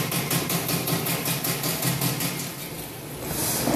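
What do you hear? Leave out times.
Sweed Model 5503 XHD scrap wire chopper cutting stranded wire as it is fed in: a rapid, even chatter of cuts over the steady run of the machine.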